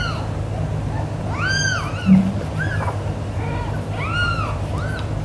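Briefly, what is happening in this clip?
Newborn kittens mewing: many short, high-pitched cries that rise and fall, one after another.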